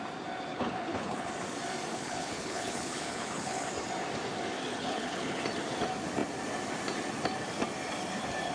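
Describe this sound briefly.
Hankai Tramway trams crossing a level crossing: the wheels squeal and clatter over the rails, with a low rumble as a tram goes by. Behind them the level crossing's warning bell rings steadily.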